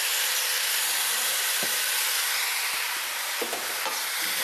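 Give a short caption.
Skin-on chicken pieces sizzling in hot oil with onions and garlic in a stainless steel pot, browning, stirred with a wooden spatula. A few light knocks of the spatula against the pot are heard now and then through the steady sizzle.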